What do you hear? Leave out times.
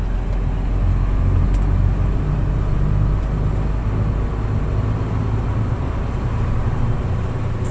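Hino Profia truck's diesel engine running steadily while driving, with road noise.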